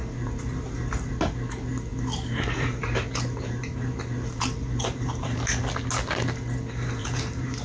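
Mouth chewing seasoned French fries dipped in ketchup, with irregular soft wet clicks and crunches, a few louder about a second in and past the middle, over a steady low hum.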